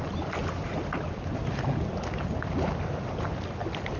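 Lake water sloshing with a few small splashes against a steady background hiss.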